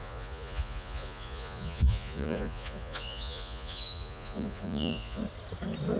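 Wild birds chirping and singing, with one loud low thump about one and a half seconds in and a few softer low sounds near the end.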